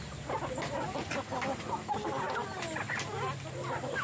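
A flock of free-range chickens clucking, many short calls overlapping, with scattered sharp clicks among them.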